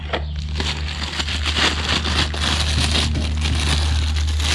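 A machine running with a steady low hum under a loud hissing, crackling noise that builds up over the first second.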